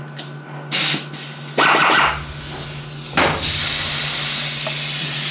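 Compressed air hissing from a pneumatic tool: three short bursts, the second with a faint motor whine in it, then a steady hiss from about three and a half seconds in.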